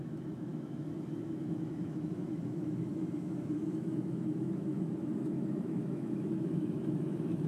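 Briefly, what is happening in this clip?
Twin PT6A turboprop engines and propellers of a Beechcraft King Air B200 heard from inside the cockpit, coming up to takeoff power.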